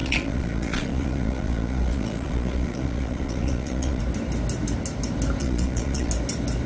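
Two sharp clicks as an eggshell is broken open. Then a metal fork beats the egg in a small ceramic bowl, clinking against the bowl about five times a second for several seconds, over a low steady hum.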